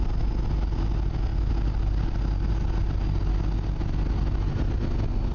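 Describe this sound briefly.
Cummins 4BT four-cylinder turbo-diesel running under way, heard from inside the cab of a 1971 Dodge pickup, loud and distorted by the recording.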